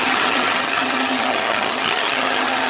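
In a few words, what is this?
blender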